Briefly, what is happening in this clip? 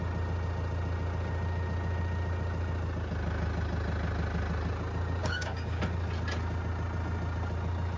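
Tractor's diesel engine idling steadily.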